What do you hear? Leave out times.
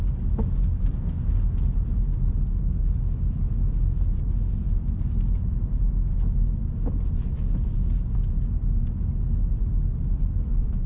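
A car driving: a steady low rumble of engine and road noise, with a few faint clicks and knocks now and then.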